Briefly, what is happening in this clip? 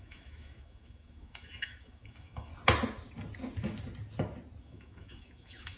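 Small clicks, clinks and knocks of metal parts and a hand-pump pressure tester being handled on a workbench as its hose is fitted onto a small-engine carburetor.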